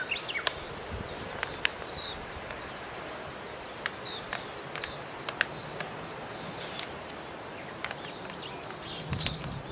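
Background ambience with faint bird-like chirps near the start and again near the end, and scattered sharp clicks and taps.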